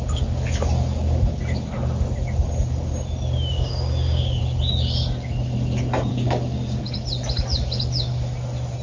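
Muscovy ducklings peeping softly: a few falling high peeps around the middle, then a quick run of short peeps near the end, over a steady low background hum.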